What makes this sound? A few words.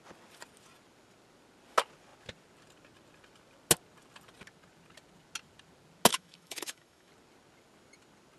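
hand tools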